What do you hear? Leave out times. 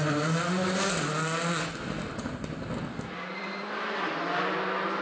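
Škoda rally car engine revving hard at full stage speed, its pitch rising and falling through quick gear changes.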